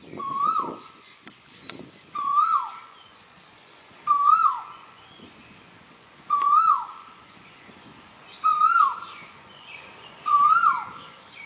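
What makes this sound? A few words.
koel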